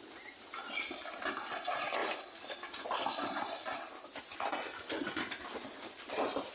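Cattle shuffling and moving about in a crowded shed: scattered hoof knocks and rustles on the dirt floor, a few louder knocks near the middle and near the end. A steady high insect hiss sits behind.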